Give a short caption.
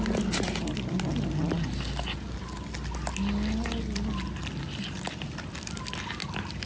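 Cats chewing raw fish: irregular wet clicks and smacks of biting and chewing. A few low wavering sounds come in between.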